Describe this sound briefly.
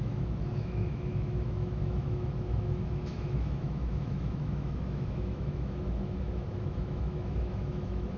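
A steady low rumble with a faint steady hum over it, and a couple of faint clicks.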